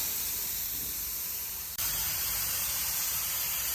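Gravity-feed paint spray gun hissing steadily as it sprays blue paint onto a ute's panels, with a brief break about two seconds in.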